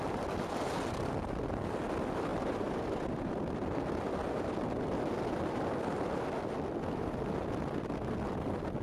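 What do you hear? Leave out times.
Wind rushing over the microphone of a moving motorbike, with the bike's engine running underneath as a steady low hum that is a little stronger in the latter part.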